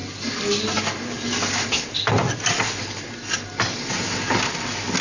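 Hard plastic side panel of a Krups espresso machine being handled and fitted onto the machine's frame: a few knocks and clicks of plastic on plastic, loudest about two seconds in and again near the end.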